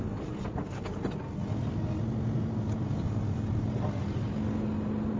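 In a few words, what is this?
excavator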